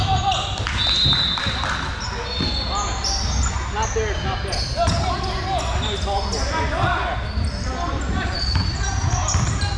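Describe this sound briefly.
Basketball game sounds on a hardwood gym court: a ball being dribbled with repeated bounces, sneakers squeaking on the floor, and indistinct voices of players and spectators calling out, all ringing in a large gym.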